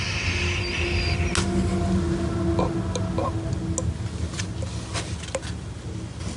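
A drag on a cartridge vape pen: a faint hiss of air drawn through the cartridge that stops with a sharp click about one and a half seconds in. After it come a faint low hum and a few small ticks while the vapor is breathed out.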